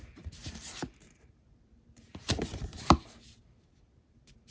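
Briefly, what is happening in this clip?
Stiff deck cards being handled: cards slid off the deck and tapped, in three short flurries of clicks and rustles.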